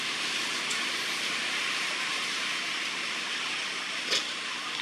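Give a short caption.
Steady high-pitched outdoor background hiss.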